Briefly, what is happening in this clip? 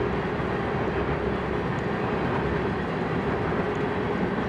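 Freight train of black tank cars rolling past, a steady rumble of steel wheels on the rails.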